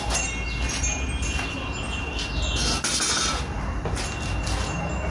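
Cast iron grill grate clinking with a light metallic ringing as it is handled, then one louder clank just after two and a half seconds in as it is set down.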